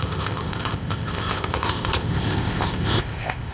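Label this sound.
hedge trimmer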